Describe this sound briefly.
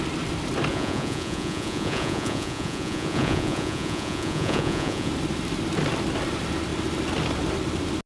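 Cabin noise of a car driving on a wet highway in the rain: a steady low rumble of tyres and wind, with rain ticking on the windshield and the wiper sweeping.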